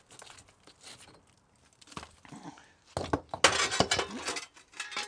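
Loose bricks being pulled by hand from a cracked garage wall: small scrapes and knocks of brick on brick, then a burst of clattering and scraping a little past halfway as bricks and rubble come away.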